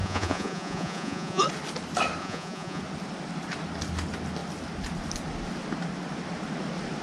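Two short, sharp grunts from a climber pulling through moves on a boulder, about one and a half seconds in, half a second apart, with faint taps of hands and shoes on the rock.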